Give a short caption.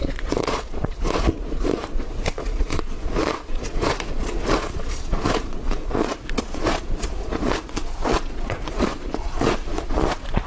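Close-miked crunching and chewing of shaved ice coated in matcha and milk powder.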